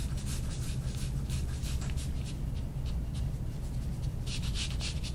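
Metal soft-tissue scraping tool rubbing over the skin of a shoulder in quick, repeated short strokes.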